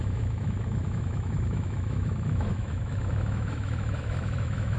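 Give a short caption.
Small wooden boat's engine running steadily as the boat travels under way.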